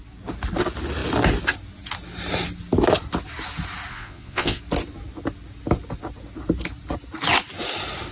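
Double-sided adhesive tape being pulled off its roll, torn and pressed onto cardstock by hand: on-and-off rustling and crinkling with scattered light taps.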